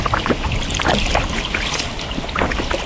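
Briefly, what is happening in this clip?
Kayak paddling: a paddle blade dipping and splashing in the water stroke after stroke, with drips and water lapping at a small plastic kayak's hull, over a low steady rumble.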